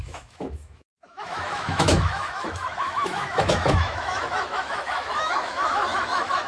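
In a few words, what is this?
laughter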